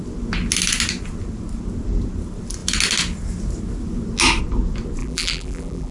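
Click-type torque wrench ratcheting on the cam sprocket bolt of a Pontiac 350 as it is tightened toward 45 ft-lb: short bursts of rapid ratchet clicks about half a second in and about two and a half seconds in, then a few single sharp clicks near the end.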